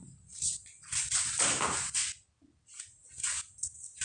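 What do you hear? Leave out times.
Unboxing: a cardboard box and moulded pulp packaging being handled on a tabletop.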